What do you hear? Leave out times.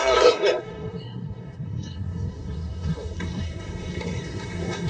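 Diesel freight locomotive's multi-note horn.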